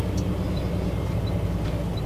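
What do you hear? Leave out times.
Semi-truck's diesel engine heard from inside the cab, running low and easing off as the truck slows.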